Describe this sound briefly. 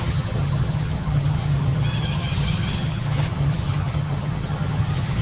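Forest ambience: insects keep up a steady high-pitched drone.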